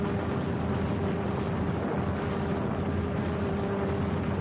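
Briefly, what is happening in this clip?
Autel EVO II quadcopter's propellers and motors holding a steady hover, heard from directly beneath the drone: a loud, even buzzing hum with a steady pitch.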